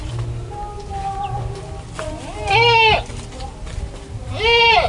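Goat bleating twice, about two seconds apart. Each call lasts about half a second, rising and then falling in pitch.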